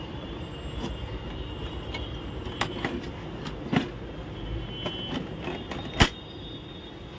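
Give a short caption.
Hands working the plastic scanner unit of an Epson L3210 printer: scattered clicks and knocks as its flat cables are plugged in and the unit is lowered shut.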